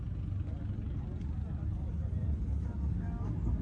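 Car engine idling nearby, a steady low rumble, with faint voices in the background; it cuts off suddenly at the end.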